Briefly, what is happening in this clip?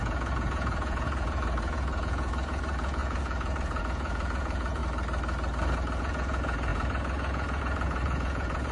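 Engine idling steadily and evenly, with a strong low hum and no change in speed.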